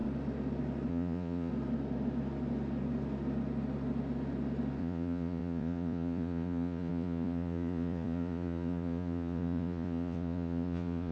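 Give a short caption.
TYM compact tractor's diesel engine running steadily at a constant working speed, with a continuous low hum and no breaks.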